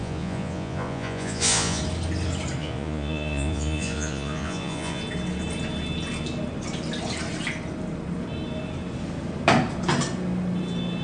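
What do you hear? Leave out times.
Water pouring from a plastic jug into a measuring cup and an aluminium pot, with a few short knocks along the way.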